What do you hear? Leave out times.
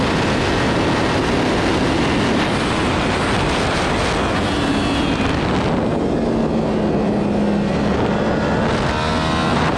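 Sport motorcycle engine at full racing pace, its pitch repeatedly climbing and falling as it is revved through the gears and eased off into corners, under a heavy rush of wind.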